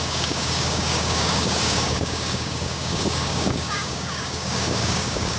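Passenger ferry's engine running steadily with a low hum, under wind buffeting the microphone and the rush of the boat's wake.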